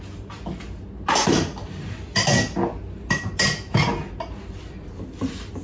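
A stainless steel mixing bowl clattering, struck about five times as a second bowl and a spatula are knocked against it to empty in the dry flour mixture. Some knocks carry a brief metallic ring, and the first is the loudest. Softer scrapes and taps follow as the bowl is set aside.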